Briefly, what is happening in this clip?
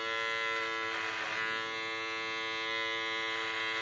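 Electric hair trimmer running steadily with a buzzing hum as it is drawn through hair, its tone wavering slightly as the blades meet the hair.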